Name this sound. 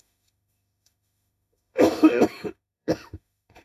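cough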